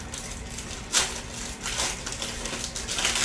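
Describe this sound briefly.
Foil wrapper of a Panini Prizm football card pack crinkling as it is handled and opened and the cards are pulled out.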